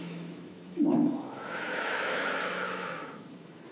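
A woman's long audible exhale lasting about two seconds, a steady hiss of breath, after a short voiced sound about a second in.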